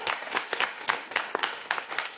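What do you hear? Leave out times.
A small group of people clapping, a dense, steady patter of hand claps.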